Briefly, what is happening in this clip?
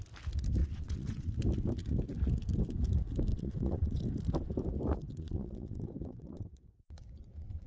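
A campfire of dry brush and sticks burning with scattered crackles, under loud rumbling wind noise on the microphone that rises and falls in gusts.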